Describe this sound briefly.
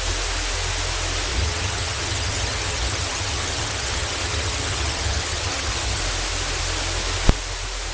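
Loud, steady hiss of static with a low hum underneath.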